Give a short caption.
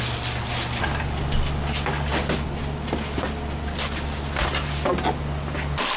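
A steady low machine hum runs under scattered clicks, knocks and rustles of hands handling rice cakes, plastic wrap and wooden trays.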